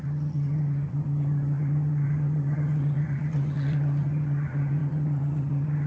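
Steady low hum with a fixed pitch, like mains electrical hum, running unbroken, with faint soft handling sounds as a thin pancake wrapper is folded by hand.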